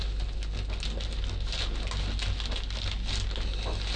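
Clear plastic bread bag crinkling and rustling in irregular bursts as a flatbread is lifted out of it and handled.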